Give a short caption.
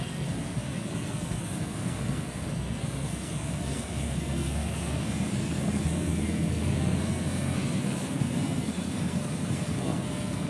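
Steady road-traffic noise from congested city traffic: the engine rumble of cars, trucks and motorcycles crawling past.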